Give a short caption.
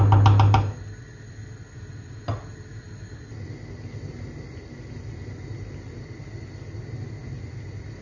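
Pans on the stove: thick plum jam bubbling and a pot of water boiling around glass jars being sterilised.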